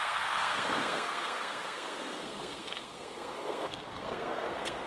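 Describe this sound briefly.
A wave washing up a shingle beach and draining back.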